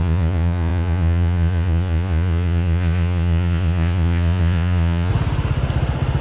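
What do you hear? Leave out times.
Road traffic on a highway.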